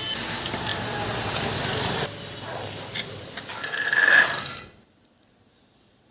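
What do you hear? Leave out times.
A cordless handheld car vacuum (AGARO) runs steadily with a rushing suction noise and a high motor whine as it cleans car seats.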